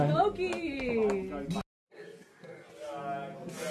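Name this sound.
speech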